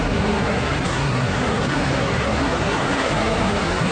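Steady mechanical hum under a constant hiss, with no change in level.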